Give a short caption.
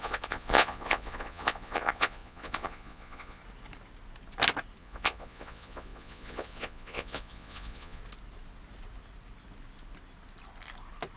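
A plastic bag rustles as chopped vegetables tumble out of it into a pot.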